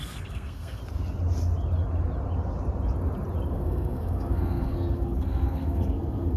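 Wind buffeting the microphone as a low rumble, louder from about one and a half seconds in, with a few faint bird chirps above it.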